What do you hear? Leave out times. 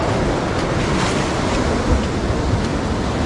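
Steady rush of waves washing on the shore, with wind buffeting the microphone.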